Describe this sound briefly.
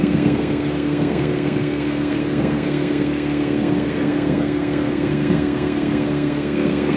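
Motorboat engine running steadily close by.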